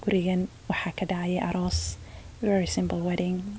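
Speech only: a woman talking in Somali in several short phrases.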